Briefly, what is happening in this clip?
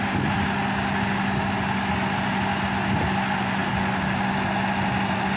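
Engine of a six-wheeled all-terrain vehicle running at a steady pitch while the vehicle is pulled slowly out of deep mud on a cable.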